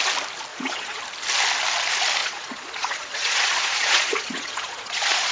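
Water poured from a plastic jug into a plastic colander held in shallow lake water, splashing in repeated pours about every one and a half to two seconds as the sand is rinsed out of the colander.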